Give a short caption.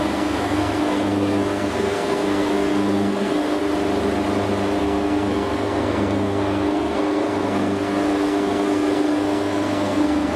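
Houseboat's engine running steadily under way, a low droning hum, over the loud rush of churning wake water.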